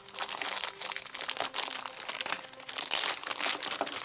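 Thin clear plastic bag of toy pieces crinkling and crackling as hands handle it, with the loudest crackle about three seconds in.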